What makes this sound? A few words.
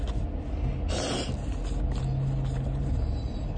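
breath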